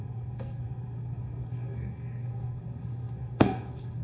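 A deck of tarot cards handled in the hands, with a faint click about half a second in and one sharp card snap a little before the end, over a steady low hum.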